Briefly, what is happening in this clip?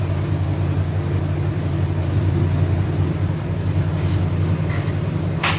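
Kitchen knife slicing radishes on a wooden cutting board.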